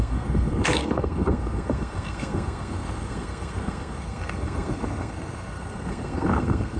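Wind buffeting the microphone in uneven gusts, with one sharp click about half a second in.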